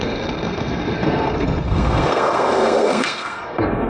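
Skateboard wheels rolling over pavement, growing louder, then a sharp crack about three seconds in. The rolling drops away briefly before a louder slap near the end: the board is popped for a trick and landed.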